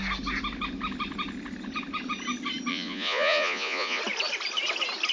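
Eurasian spoonbill chicks calling in the nest: a rapid run of short, high begging calls, with a louder call that sweeps upward a little past halfway.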